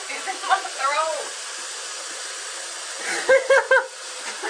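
Bathroom tap running steadily into the sink, with a woman's short strained vocal sounds as she tries to clear cinnamon from her burning throat. A wavering groan comes about a second in, then three quick loud coughing sounds about three and a half seconds in.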